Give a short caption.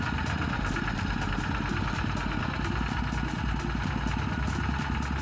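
Single-cylinder diesel engine of a two-wheel walking tractor running steadily under load as it pulls a loaded trailer through paddy mud.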